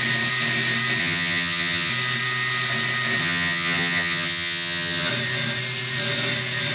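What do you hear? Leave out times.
Belt grinder running while a steel hammer head is pressed against its abrasive belt and ground.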